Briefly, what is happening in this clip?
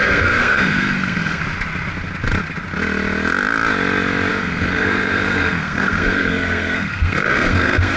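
Engine of an off-road vehicle being driven hard around a dirt track, its pitch rising and falling again and again with the throttle, with occasional knocks and rattles from the rough ground.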